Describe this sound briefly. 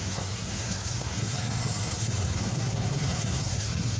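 Rain falling, an even hiss with many small drop ticks, over a steady low rumble.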